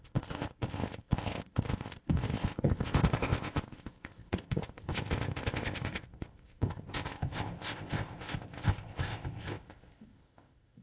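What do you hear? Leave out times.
Rapid clicks, knocks and rattles of metal and plastic parts being worked by hand while stripping a car's rear wiring and trim, in runs broken by short pauses.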